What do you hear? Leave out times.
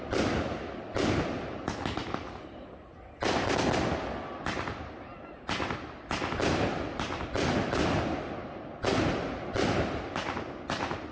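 Fireworks display.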